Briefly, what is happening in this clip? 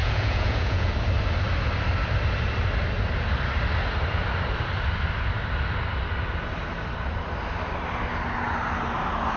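Boeing 757 jet engines: a high whine with gliding tones.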